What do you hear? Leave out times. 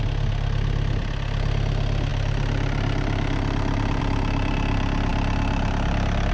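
Diesel engine of a 2013 Volvo ECR50 mini-excavator idling steadily, heard close up with the engine cover open.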